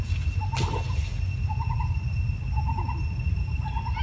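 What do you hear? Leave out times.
Outdoor ambience.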